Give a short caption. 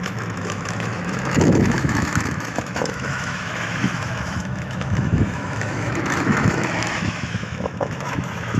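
Drift trike's hard plastic rear wheels scraping and sliding across asphalt in waves as it drifts through turns.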